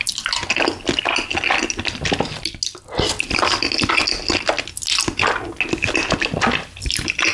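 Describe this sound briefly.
Thick nacho cheese sauce poured from a bowl onto spicy stir-fried noodles, with chopsticks clicking and wet dripping sounds.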